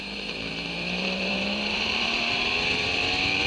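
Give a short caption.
Motorcycle engine, heard faintly, accelerating out of a corner.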